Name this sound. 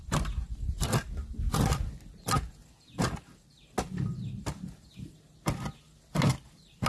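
impacts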